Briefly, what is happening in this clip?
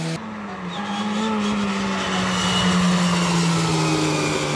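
Skoda 130 rally car's rear-mounted four-cylinder engine running hard, revs climbing and dropping again and again through the gears as the car drives the stage.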